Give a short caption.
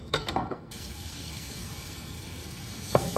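Cooking in a pot.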